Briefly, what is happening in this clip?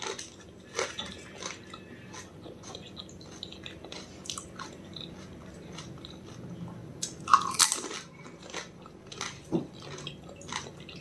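Crisp fried golgappa (pani puri) shells being bitten and chewed with the mouth close to the microphone. Several loud crunches come at irregular intervals, with quieter chewing and small clicks between them.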